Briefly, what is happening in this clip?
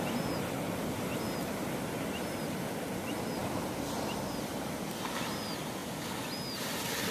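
Ocean surf breaking and washing against the rocks, a steady rush.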